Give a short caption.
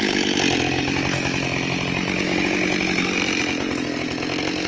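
Husqvarna 572XP two-stroke chainsaw coming off throttle and idling, with a few short blips of the throttle.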